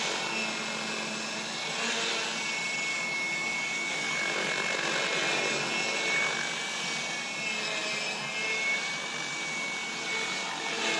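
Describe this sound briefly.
Align T-REX 700L Dominator electric RC helicopter flying, its motor and rotor giving a steady high whine over a rushing noise.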